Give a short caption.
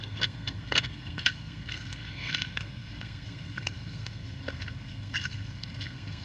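Fingers crumbling soft bread and crushing sugar biscuits on a plate: scattered small crackles and clicks.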